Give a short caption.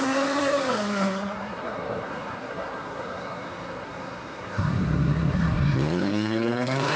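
Audi S5 with a Fi aftermarket exhaust, loud, pulling hard through the gears in several runs.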